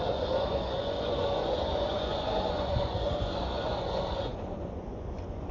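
The small motor of a handheld garden blower running steadily with a high whine, then cutting out about four and a half seconds in.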